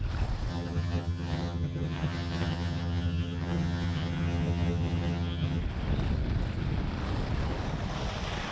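Wind buffeting the microphone of an action camera carried by a fast-moving skier, a heavy steady rumble, with the hiss of skis carving across packed snow that grows brighter near the end.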